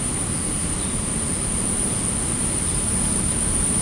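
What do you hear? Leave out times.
Insects trilling steadily in one high, unbroken tone, over a low rumble.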